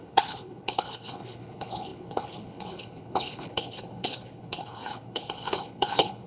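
Metal spoon scraping and tapping against the inside of a small bowl, a run of irregular clicks and scrapes, as a garlic and adobo marinade is scraped out onto raw beef.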